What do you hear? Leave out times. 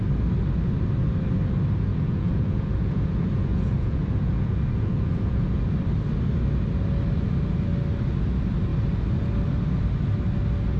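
Steady cabin noise inside an Embraer 175 airliner on approach: a low rumble of airflow and its GE CF34-8E turbofan engines, with a steady mid-pitched hum that wavers slightly in pitch.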